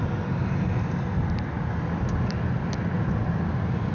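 Steady low rumble of a car driving at highway speed, heard from inside the cabin: tyre and engine noise, with a few faint ticks in the middle.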